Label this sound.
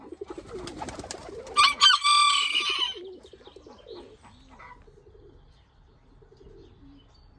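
rooster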